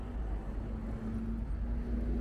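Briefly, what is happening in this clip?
City street traffic: vehicle engines running and passing under a constant deep rumble.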